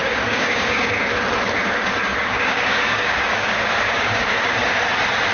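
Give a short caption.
O gauge model train running on three-rail track: a steady rolling rumble of wheels and motor.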